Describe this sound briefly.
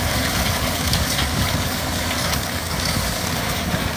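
A John Deere tractor's engine runs steadily under load while the Schulte FX520 flex-wing rotary cutter behind it shreds dry crop stalks.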